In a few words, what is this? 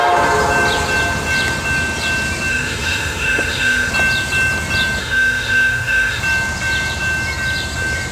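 train horn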